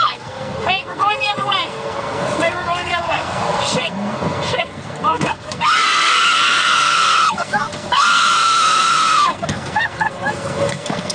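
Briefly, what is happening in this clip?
Girls screaming on the Zipper carnival ride: a run of short shrieks and wails.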